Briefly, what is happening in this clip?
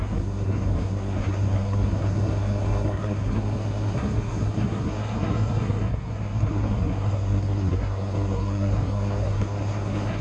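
Yamaha Fazer motorcycle engine running at a steady cruise, its pitch rising and falling gently, with wind rushing over the microphone.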